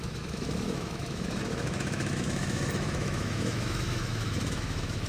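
Dirt bike engines running and revving up and down while the motorcycles ride through a flooded road, with water splashing off the wheels.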